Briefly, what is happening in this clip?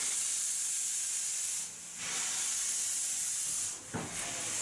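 A 2-6-6-0 Mallet steam locomotive venting steam in a loud, steady hiss.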